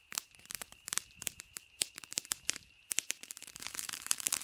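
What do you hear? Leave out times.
Consumer firework fountain (Rizer 'Fantasy' colour-changing fountain) firing.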